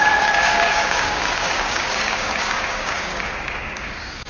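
Audience applauding in the stands, the clapping slowly dying away.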